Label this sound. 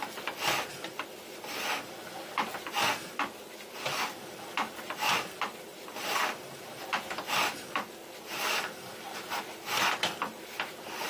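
sewer camera rod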